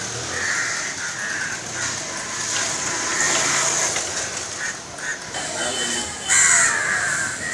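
Outdoor ambience of distant voices and bird calls, loudest about six and a half seconds in.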